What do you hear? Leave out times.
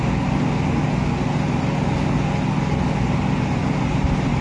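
A steady mechanical hum with an even hiss underneath, unchanging throughout.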